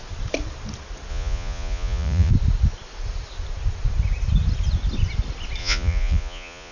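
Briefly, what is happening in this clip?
Outdoor lake ambience.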